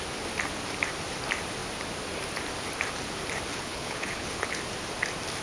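Ragdoll cat grooming its front paw, licking and nibbling it: faint, irregular wet tongue-and-teeth clicks, about one or two a second.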